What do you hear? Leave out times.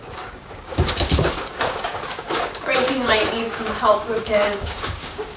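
Wrapping and tissue paper rustling and tearing in several bursts as a dog pulls at a present, with a few short pitched sounds in between.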